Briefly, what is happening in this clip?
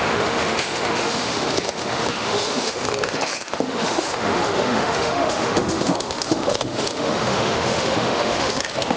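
Plastic packing film crinkling and rustling as it is pulled off by hand, with many sharp crackles.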